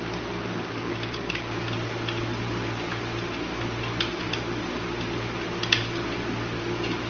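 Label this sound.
clicks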